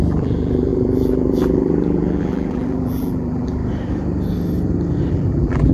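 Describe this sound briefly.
Distant road traffic, a steady engine drone that swells and fades as vehicles pass, with footsteps on a dirt trail.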